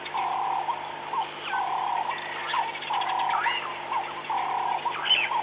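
Wild animal calls: a half-second call repeats about every second and a half, with short rising bird chirps between the calls. A low steady hum runs underneath.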